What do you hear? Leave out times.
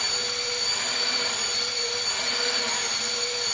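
Cordless drill spinning a roto brush along a ski base.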